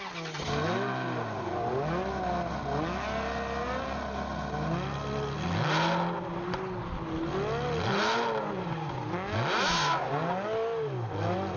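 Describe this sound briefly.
Ferrari 360 Challenge Stradale's V8 revving up and down again and again.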